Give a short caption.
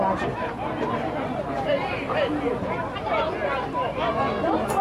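Several people talking at once in sideline chatter.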